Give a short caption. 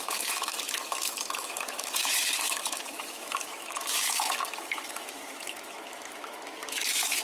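Basmati rice poured into a pot of boiling water in several goes, each pour a splashing rush, over the steady bubbling of the boil.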